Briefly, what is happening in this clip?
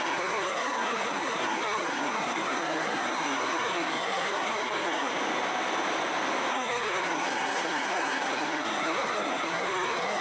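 JR Hokkaido 789 series 1000 electric train standing at the platform with its on-board auxiliary equipment and blowers running: a constant rush of noise with a steady low hum and a faint high whine.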